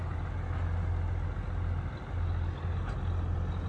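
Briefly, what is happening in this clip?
Heavy construction machinery's diesel engine running loudly and steadily.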